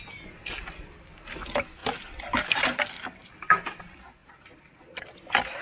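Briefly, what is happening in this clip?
Water splashing and sloshing in a plastic bucket as a small plastic watering can is dipped in and filled, with irregular splashes and light plastic knocks.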